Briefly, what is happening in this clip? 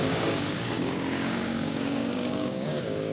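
Several supermoto motorcycles racing: their engines rev up and drop back again and again as the bikes accelerate and shift gears, with more than one engine heard at once.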